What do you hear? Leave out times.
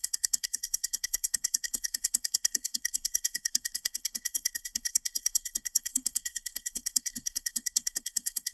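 Vintage Heuer-Leonidas Trackmaster 8042 and 8047 mechanical stopwatches running, giving a rapid, even ticking.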